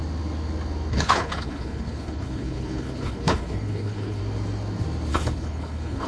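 A knife knocking on a cutting board three times, a couple of seconds apart, as an onion is cut, over a steady low hum.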